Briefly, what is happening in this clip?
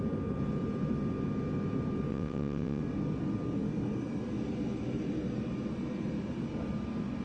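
Protemp diesel space heater running steadily: a loud fan-and-burner rush with a thin, steady whine above it. The burner is firing with the air-pump pressure turned well down, because at full setting it blows too much air.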